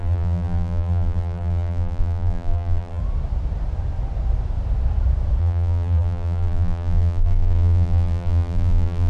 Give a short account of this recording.
This recording happened next to the monument to the homosexuals persecuted by the Nazi.